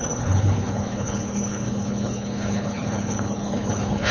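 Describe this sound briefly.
Quintax 5-axis CNC router running.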